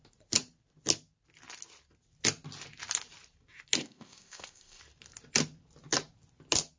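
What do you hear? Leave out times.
Blue crunchy slime full of small foam beads being squeezed and pressed by hand, giving a run of sharp crackles and pops.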